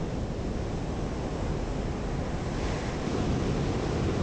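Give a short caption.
Surf washing onto a sandy beach, with wind rumbling on the microphone.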